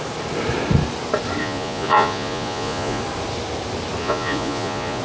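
Chef's knife cutting cooked sirloin steak into chunks on a wooden cutting board: a few knocks of the blade against the board, the sharpest about one and a half seconds in, over a faint steady hiss.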